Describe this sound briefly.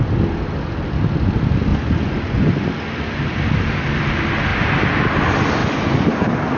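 Cars and SUVs driving past one after another, the tyre noise swelling as each goes by.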